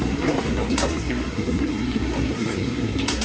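A steady low rumble, with a few light clicks and scrapes of a kitchen knife cutting into whole tilapia on a ceramic plate.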